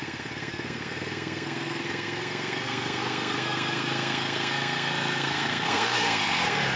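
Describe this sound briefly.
2015 Triumph Speedmaster's 865 cc parallel-twin through its stock exhaust.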